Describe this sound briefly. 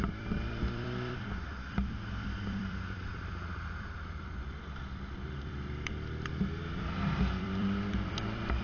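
2006 Yamaha YZF-R1's inline-four engine through a Yoshimura titanium exhaust, accelerating hard through the gears: the revs climb, drop back at each shift and climb again several times.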